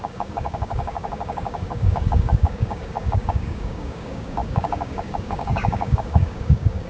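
Rapid runs of short clucking calls, about eight a second, in three bouts, over irregular low rustling.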